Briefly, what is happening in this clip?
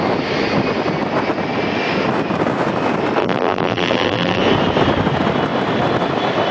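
Boeing 777 jet arriving to land.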